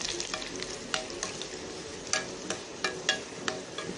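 Hot oil sizzling in a frying pan as dry red chillies, curry leaves, garlic, cumin and mustard seeds fry for a tempering, with a metal spoon stirring through it. Scattered sharp clicks, about one or two a second, sound over the steady sizzle.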